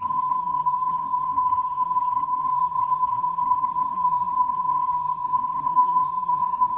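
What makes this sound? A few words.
test tone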